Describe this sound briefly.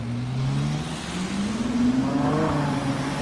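Ferrari 812 GTS's naturally aspirated V12 breathing through a Novitec exhaust, driving off gently at low revs.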